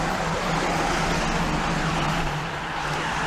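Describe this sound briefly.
Road traffic.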